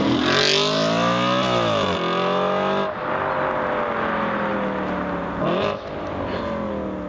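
Audi RS5 Cabriolet's V8 with an ASG aftermarket exhaust accelerating hard away, very loud. The revs climb and drop back at each upshift, about one and a half, two and a half and five and a half seconds in, and the sound fades slightly as the car pulls away.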